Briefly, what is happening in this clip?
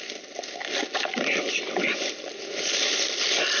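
Rustling and crackling of dry leaf litter and undergrowth, with irregular crunches and brushing of leaves as someone moves through the woodland ground cover.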